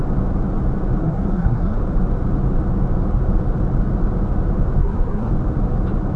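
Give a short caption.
An engine idling: a steady, low, even rumble that does not change.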